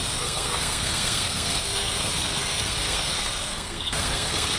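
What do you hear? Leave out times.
Road traffic moving through heavy rain on wet roads: a steady wash of tyre and engine noise.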